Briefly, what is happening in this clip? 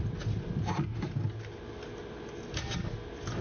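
Green painter's tape being pulled off the roll in several long stretches with a rasping rumble, with two short hissy tears, as strips are laid on the 3D printer's metal bed. A faint steady hum sits underneath.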